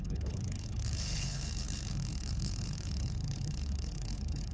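Boat engine running with a low, uneven rumble, and a brief hiss about half a second in.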